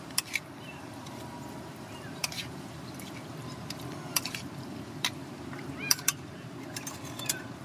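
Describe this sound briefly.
Scattered clinks and taps of a spoon and food against a ceramic plate as a plate of ketoprak is assembled and mixed.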